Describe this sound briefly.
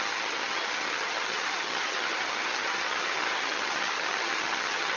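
Heavy rain falling steadily, water pouring off a roof eave.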